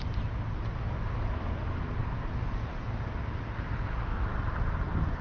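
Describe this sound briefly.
Steady vehicle or road noise: a continuous low rumble with a hiss above it.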